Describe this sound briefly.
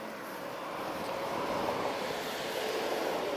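Steady rush of road traffic heard from a moving bicycle: cars and trucks passing close by, mixed with wind on the microphone.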